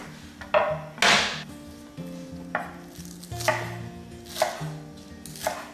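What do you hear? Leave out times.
A chef's knife chopping green onions and an onion on a wooden cutting board.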